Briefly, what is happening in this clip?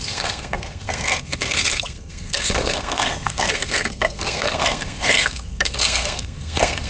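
Metal cooking pots and utensils clattering and scraping, an irregular run of knocks and scrapes with a few sharper clanks.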